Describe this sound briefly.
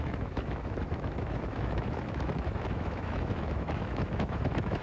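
Wind buffeting the microphone on a motorboat under way, over the steady rush of the boat's engine and water. The noise holds steady throughout, heaviest in the low end.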